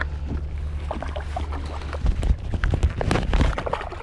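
Small hooked largemouth bass splashing and thrashing at the water's surface, a string of irregular splashes that come thickest in the second half.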